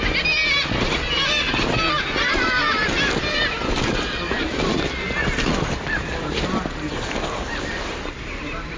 Pyramiden is a russian mining town which once had a population of over 1,000 inhabitants, [1] but was abandoned on 10 January 1998 by its owner, the state-owned Russian company Arktikugol Trust. It is now a ghost town. Within the buildings, things remain largely as they were when the settlement was abandoned in a hurry. The place is about to re-open as a turist attraction. I went on a boat trip to Pyramiden and because the danger of polar bears, I had to stick to the group and there were no time for recordings. These recordings are from outside the Wodka bar at the Hotel, where thousends of Kittiwakes had sqatted one of the abandonned buildings.